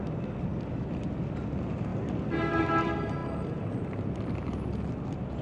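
A vehicle horn honks once, a single held tone under a second long about two and a half seconds in, over steady city street traffic noise.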